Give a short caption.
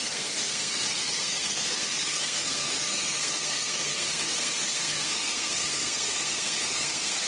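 Steady rushing hiss of hatchery tank-room machinery and water, with a few faint steady whining tones and no change in level.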